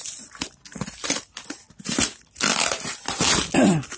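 Cardboard and packing tape being torn open by hand: a run of irregular ripping and crinkling noises, louder in the second half.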